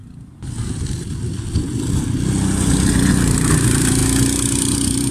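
Cyclekart's small single-cylinder engine running as the kart passes close by on a dirt-and-straw track. It comes in suddenly just under half a second in, grows louder to a peak about two and a half to three and a half seconds in, then fades as the kart pulls away.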